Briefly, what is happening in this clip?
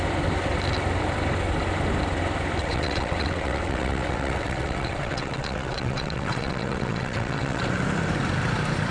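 Motorcycle engine running while riding at road speed, a steady low rumble whose pitch rises and falls a little with the throttle, mixed with road and wind noise.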